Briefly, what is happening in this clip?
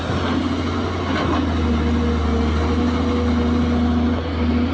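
Hydraulic excavator's diesel engine running steadily under digging load, a low hum whose pitch wavers slightly.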